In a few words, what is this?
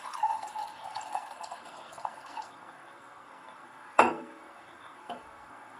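wine pouring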